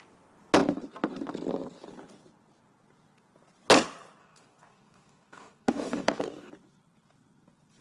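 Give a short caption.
Hockey pucks being shot with an Easton 65S stick: a string of sharp cracks as the blade strikes the puck, with pucks slamming into the plywood boards behind the net.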